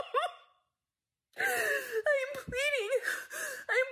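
A woman sobbing: quick gasping catches of breath that break off into dead silence just under a second in, then she goes on with long, wavering wailing cries that rise and fall in pitch.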